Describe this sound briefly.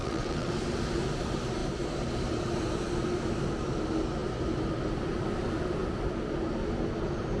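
Taiwan High Speed Rail 700T train pulling out along the platform.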